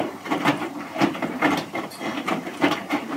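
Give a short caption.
Hotpoint NSWM 843C front-loading washing machine washing a full load: the drum turns the wet clothes, which slosh and drop inside it with a steady, irregular patter.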